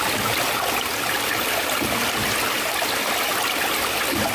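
Shallow stream water running steadily and splashing against a split piece of bamboo held in the current while it is washed.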